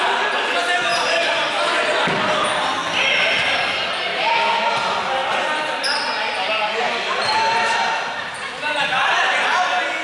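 Balls bouncing and thudding on a sports-hall floor among students' shouts and chatter, echoing in a large gym, with one louder thud about one and a half seconds in.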